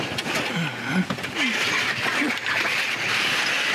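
Pleated cab blackout blinds being pulled closed, sliding along their tracks with a long steady hiss in two pulls and a short break about a second in.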